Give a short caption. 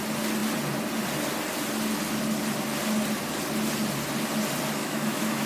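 Tohatsu outboard motor running steadily as it pushes the boat along at speed, with the rush of churning water from the wake.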